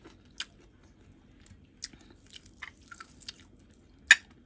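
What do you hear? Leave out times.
Close-miked chewing and biting of crunchy raw vegetables, bean sprouts and bitter melon, heard as a dense run of irregular crisp crunches and sharp clicks.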